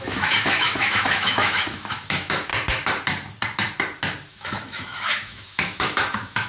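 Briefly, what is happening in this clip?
Spatula stirring and scraping an onion, spice and tomato-sauce mixture frying in a pan.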